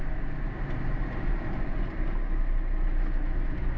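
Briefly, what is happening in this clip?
Massey Ferguson 6499 tractor's six-cylinder diesel engine running steadily on the move, heard from inside the cab with cab and road noise.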